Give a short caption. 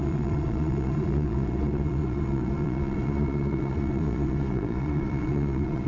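A helicopter's engine and rotors heard from inside the cabin: a loud, steady drone with a few steady whining tones over it.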